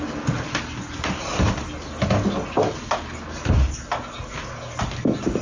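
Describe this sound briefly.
Irregular knocks, thumps and clicks from handling a handheld camera and objects being moved about.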